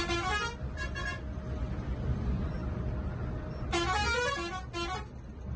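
Bus multi-tone air horn: two short blasts right at the start, then a longer blast about four seconds in that steps between pitches, over the steady low rumble of the coach's engine and tyres. The horn sounds as the Volvo B11R coach overtakes another bus.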